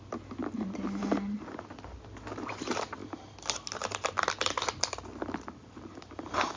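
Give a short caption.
Hands rummaging through a handbag: irregular rustling and crinkling of the items inside, with small clicks as things are moved and pulled out.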